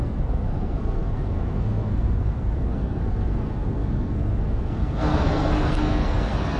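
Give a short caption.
Steady low rumble of urban traffic and vehicle engines.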